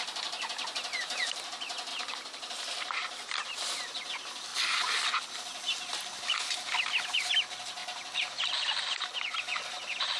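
A flock of white broiler (meat) chickens clucking and peeping, many short high calls overlapping. A few sharp knocks stand out, and a faint steady hum runs underneath.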